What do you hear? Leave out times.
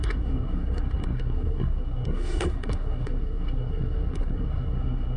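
Car cabin noise with the engine idling while the car waits at a junction, with a few scattered sharp clicks.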